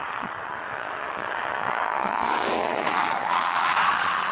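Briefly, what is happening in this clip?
A road vehicle passing on the highway beside the tracks.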